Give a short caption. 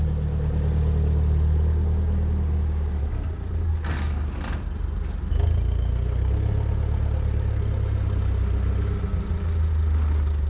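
Hyster forklift's engine running with a deep rumble, rising and falling as it is driven, and easing off a little past the two-thirds mark.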